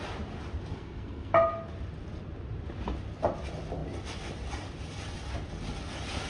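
Bubble wrap and plastic rustling as a cast iron pan is unpacked, with one sharp metallic clank and a short ring a little under one and a half seconds in, and a smaller knock about three seconds in.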